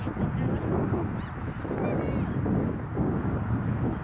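Wind buffeting the microphone, a steady low rumble, with several short, faint high calls from the distance.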